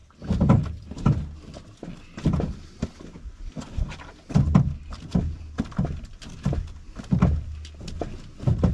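Footsteps on a dirt trail with knocks from a canoe carried overturned on the shoulders, heard from under the hull as uneven thumps about once a second.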